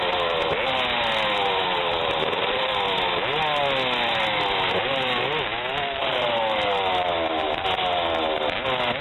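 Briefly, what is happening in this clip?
Tuned 45cc D-5 two-stroke bicycle engine, fitted with a Mikuni 19 mm carburettor, reed and rotary valves, a ported cylinder and a homemade exhaust, running loud. It is revved over and over.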